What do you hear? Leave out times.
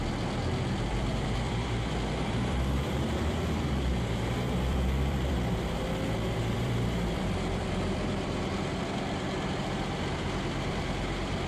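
Scania N310UA articulated bus's diesel engine running as the bus is driven, heard inside the cabin from the back seats, with road and body noise; the engine note shifts up and down in steps several times.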